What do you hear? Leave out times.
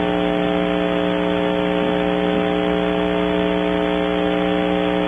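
Steady electrical hum, several level tones over an even hiss, picked up on the nestbox webcam's audio feed. It does not change, and no bird calls are heard.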